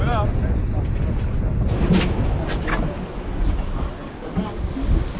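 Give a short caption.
Wind buffeting an action-camera microphone on an open boat at sea, a steady low rumble with gusty knocks, and faint voices calling out now and then.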